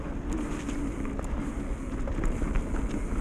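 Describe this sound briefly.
Mountain bike descending a dirt trail at speed: wind buffeting the microphone and tyres rumbling over the ground, with many sharp clicks and rattles from the bike over the rough surface.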